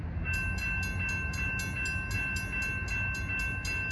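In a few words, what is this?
crossing bell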